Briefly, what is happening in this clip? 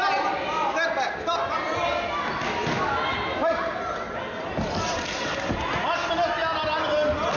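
Voices shouting continuously in an echoing sports hall.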